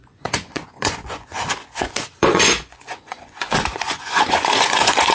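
A small blade slitting a silvery foil-like wrapper, with scattered crackles and clicks, then dense crinkling from about three and a half seconds in as the wrapper is torn and peeled open by hand.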